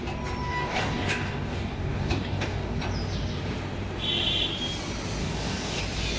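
Metal gate clanking and rattling as it is worked, with a brief squeak about half a second in and several sharp knocks. Birds chirp in the background.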